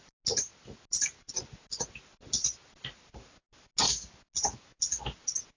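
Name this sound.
computer mouse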